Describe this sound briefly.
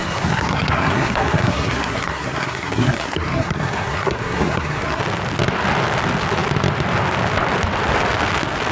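Daytime aerial fireworks: shells bursting in a dense, unbroken run of bangs, one on top of the next.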